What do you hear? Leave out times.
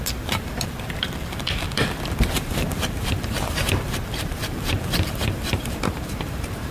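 Small screwdriver turning out the heatsink screws on an Nvidia Quadro NVS 420 graphics card: runs of light, evenly spaced clicks, with a few sharper, louder clicks and taps in between.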